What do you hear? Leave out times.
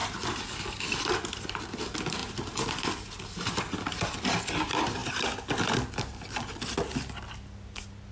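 Cardboard sunscreen carton being handled and opened by hand: flaps crinkling and scraping, with irregular clicks and light knocks on a wooden tabletop as the tube is slid out. A steady low hum runs underneath.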